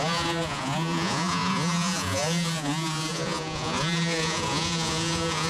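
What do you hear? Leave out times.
Several micro dirt bikes revving as they ride past one after another, their small engines' pitch rising and falling over and over and overlapping.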